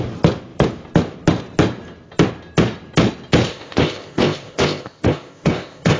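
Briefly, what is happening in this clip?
A hammer driving nails.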